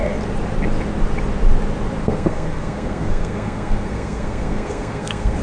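A man sipping and swallowing beer from a glass, with a soft slurp at the start and a few faint small clicks, over a steady low electrical hum.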